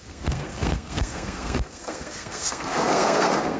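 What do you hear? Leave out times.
Sheets of paper being handled at a wooden lectern.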